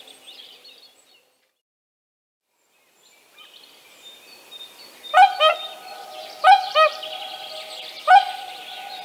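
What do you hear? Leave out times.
Whooper swan calling.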